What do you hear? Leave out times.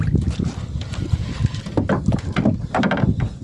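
Wind buffeting the microphone aboard a small wooden outrigger fishing boat, with water sloshing against the hull and irregular knocks and clatter of handling in the boat as the longline is worked.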